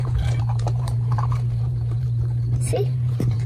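Small plastic storage box being handled and its clear snap lid opened, with light plastic clicks and rattles, over a steady low hum.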